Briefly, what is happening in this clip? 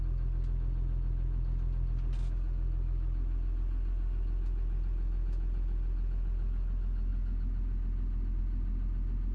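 John Deere 6830 tractor's six-cylinder diesel idling steadily, heard from inside the cab.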